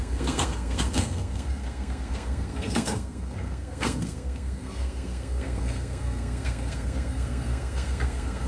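A heavy engine running steadily with a deep low rumble, and several sharp knocks or clanks over it in the first half.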